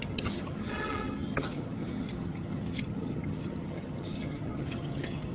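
A steady low rumble under light clicks of forks and chewing, with a short tonal toot about a second in.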